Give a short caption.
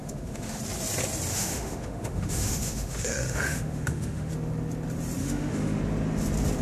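Inside the cabin of a 2015 Toyota 4Runner on the move: its 4.0-litre V6 engine runs with road noise.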